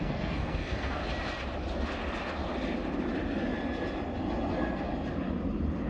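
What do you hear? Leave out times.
Jet engines of a Malindo Air Boeing 737 Next Generation (CFM56 turbofans) at take-off thrust, a loud, steady roar as the airliner rotates and climbs out.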